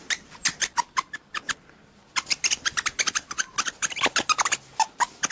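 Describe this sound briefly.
Ring-tailed lemurs making a rapid, irregular series of short sharp clicks and squeaky chirps.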